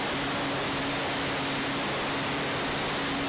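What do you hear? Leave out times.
RC P-51 Mustang model in flight, heard from on board: loud wind rush on the microphone over the steady drone of its motor and propeller.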